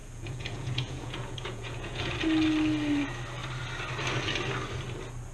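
Light clicking and rustling of Lego plastic parts being handled on a wooden table, over a steady low hum, with a brief low hum-like tone a little before halfway.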